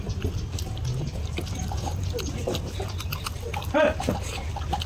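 Soft eating sounds: fingers working rice on a steel plate, and chewing. About four seconds in, one short, loud call from a domestic animal.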